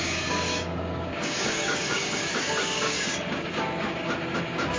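Steel knife blank ground against a spinning grinding wheel: a steady, harsh grinding hiss. The hiss thins twice, briefly about half a second in and for over a second near the end.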